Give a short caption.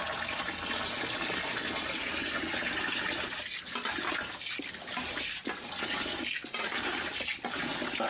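Kitchen tap running hard into a pan of prawns in a steel sink, with a hand swishing the prawns to wash them and irregular splashes and knocks.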